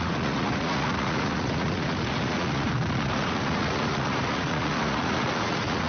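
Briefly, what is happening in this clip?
F-16 Fighting Falcon's General Electric F110 turbofan running at high power during a ground engine test, with the jet anchored on a trim pad.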